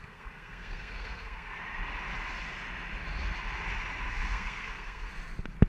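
Snowboard sliding over firm, rough groomed snow: a steady scraping hiss, with wind rumbling on the microphone and a few sharp knocks near the end.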